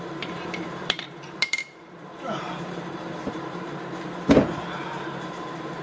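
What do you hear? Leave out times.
Metal parts of a split Subaru boxer short block knocking and clinking on a workbench as the case halves and bolts are handled: scattered sharp knocks.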